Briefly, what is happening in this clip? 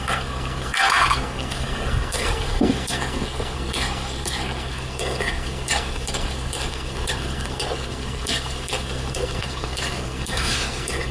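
A metal spoon stirring and scraping thick pork curry in a metal pan, clinking against the sides over a low sizzle from the frying curry.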